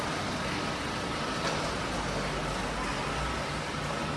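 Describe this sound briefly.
Steady machine rumble and noise of an industrial plant, with a faint steady high tone running through it and no distinct events.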